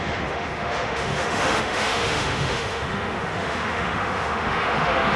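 Jet airliner's engines running as it passes near the runway: a steady rushing roar with a faint whine, its high hiss strongest about one and a half seconds in.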